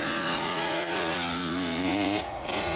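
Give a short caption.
Kawasaki KX125 two-stroke dirt bike engine revving hard as the bike pulls away, its pitch climbing and dipping with the throttle.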